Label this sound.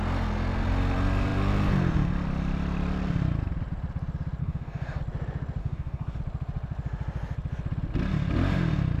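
motorcycle engine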